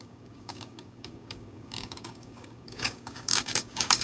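Stiff plastic blister packaging being handled, with scattered light clicks and crinkles that build into a denser run of crackling near the end.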